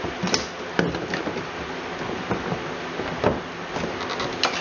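Flat sheathed electrical cable being dragged out through holes drilled in wooden wall studs: rubbing and scraping, with a few sharp knocks against the wood.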